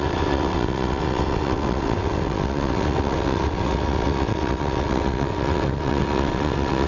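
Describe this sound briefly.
Yamaha MT-03 motorcycle engine running hard at high road speed.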